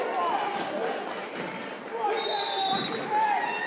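Voices of coaches and spectators calling out in a reverberant school gym during a wrestling bout, with a thump about three seconds in.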